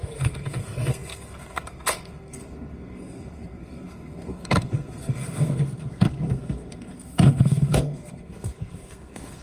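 Handling noise: rustling with scattered sharp plastic clicks and knocks, about five in all, the loudest a pair close together near the end, as the plastic smoke detector and its base are handled.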